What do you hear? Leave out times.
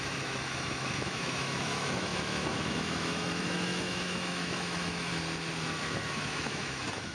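Motorcycle engine running under way, heard from the rider's seat with wind rushing over the microphone.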